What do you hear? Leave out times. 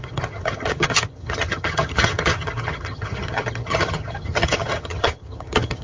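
Irregular metallic clicks, taps and scrapes of sheet-metal oven parts and a heating element being handled as an electric oven is taken apart.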